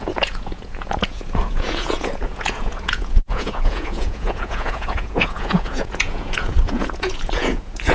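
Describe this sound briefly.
Close-up chewing and biting on a braised beef knee bone with its tendon and gristle, a quick irregular run of bites and chews with a few louder bites, played back at double speed.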